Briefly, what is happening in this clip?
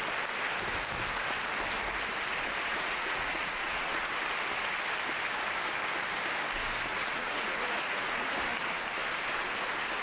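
Large audience applauding, steady and unbroken.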